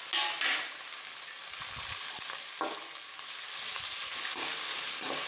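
Chopped onion, green chilli and freshly added tomato sizzling in hot oil in a metal pan while being stirred. A slotted metal spoon scrapes and clinks against the pan several times over a steady frying hiss.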